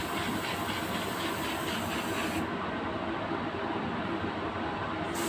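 Steady, loud rushing air in a paint spray booth, with the high hiss of a spray gun's compressed air. The hiss stops about two and a half seconds in and starts again near the end as spraying resumes.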